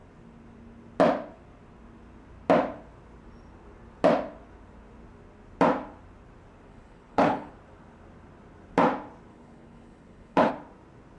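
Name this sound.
practice pad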